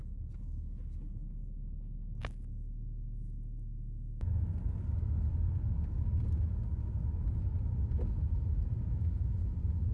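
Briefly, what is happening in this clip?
Steady low rumble of a car driving on a country road, engine and tyre noise heard from inside the cabin.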